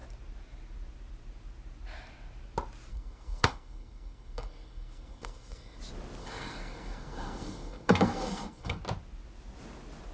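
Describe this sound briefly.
Typing on a laptop keyboard: irregular runs of clicking keystrokes with pauses.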